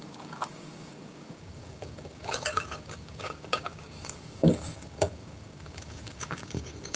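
Small metal and glass parts of an old speedometer gauge handled and pried apart by hand: scraping and light clicks as the bezel ring, glass and illuminating ring come out, with two sharp knocks, one about four and a half seconds in and another a couple of seconds later.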